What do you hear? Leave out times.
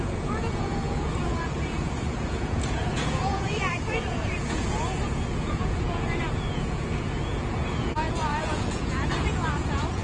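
Fire truck's diesel engine running steadily as a constant low rumble, with indistinct voices murmuring over it.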